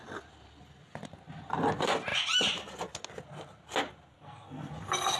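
Steel kitchen utensils clinking and knocking, with a louder knock about three and a half seconds in. A short, high, arching call is heard between one and a half and two and a half seconds in.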